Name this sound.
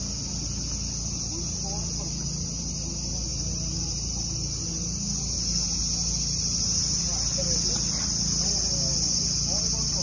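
insects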